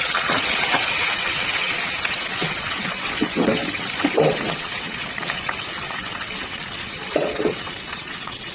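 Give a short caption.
Curry leaves sizzling and spluttering in hot tempering oil: a steady, hissing sizzle with scattered crackles and a few sharper pops.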